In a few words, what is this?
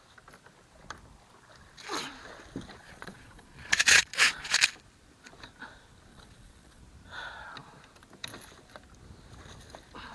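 kayak handling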